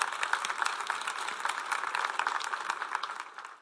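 Audience applauding, a dense steady patter of many hands clapping that fades out near the end.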